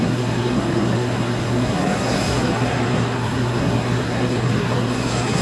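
Steady hum and background noise of a large grocery store at the refrigerated meat cases, with a faint high-pitched squeal coming in twice, about one and a half seconds in and again near the end.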